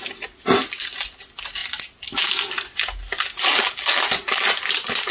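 Wrapper of an Upper Deck hockey card pack being torn open and crinkled by hand: an irregular run of crackling rustles, loudest in the second half.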